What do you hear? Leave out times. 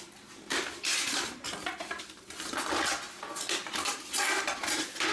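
Packaging being handled: cardboard boxes knocking and sliding, and bubble wrap and plastic crinkling, as a run of irregular clicks, knocks and rustles.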